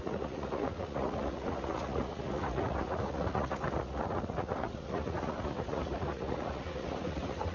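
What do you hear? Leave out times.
Motorcycle engine running steadily while riding along a road, with wind buffeting the microphone and tyre noise.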